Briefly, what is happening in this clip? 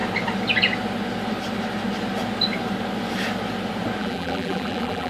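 Rainbow lorikeet giving short, high squeaky chirps: a single one.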